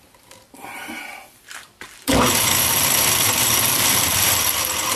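Metal lathe switched on about two seconds in, spinning a Jacobs drill chuck mounted on a freshly made arbor. It runs steadily with a faint high whine, then starts to fade near the end as it winds down.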